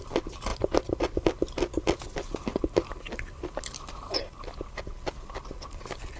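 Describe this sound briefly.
Close-miked chewing and biting: soft white food, dipped in milk, being bitten and chewed, with many small sharp mouth clicks.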